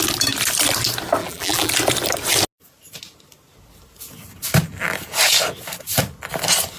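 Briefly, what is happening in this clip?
Hands kneading and squeezing silver glitter slime, with a dense run of crackling clicks and pops from trapped air.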